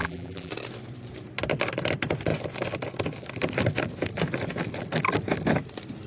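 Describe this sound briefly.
Socket wrench ratcheting in quick runs of clicks, with metal sockets rattling, as the front bumper's mounting bolts are undone from underneath.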